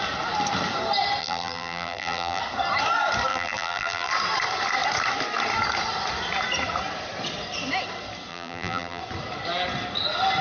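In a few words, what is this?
basketball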